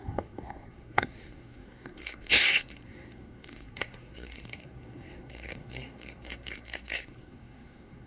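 A cordless drill briefly spinning up to twist tie wire, a short burst about two and a half seconds in, followed by a series of light metallic clicks and scrapes as the wire tightens around the steel kennel post.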